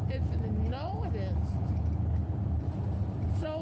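Steady low rumble of a city bus's drivetrain and road noise heard from inside the cabin. About a second in, a short voice sound rises and falls in pitch.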